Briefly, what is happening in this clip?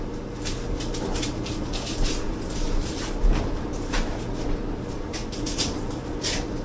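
Onion being prepared by hand.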